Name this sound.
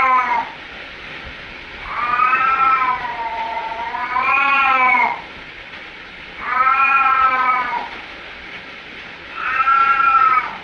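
cat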